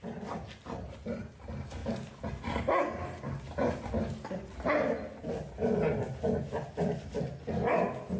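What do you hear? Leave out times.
A dog barking and whining over and over as it tries to reach a ball stuck under a car.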